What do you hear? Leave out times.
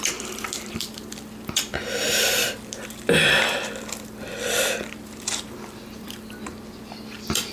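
Crispy fried chicken breading crackling and tearing as the pieces are pulled apart by hand, with close-miked chewing and biting.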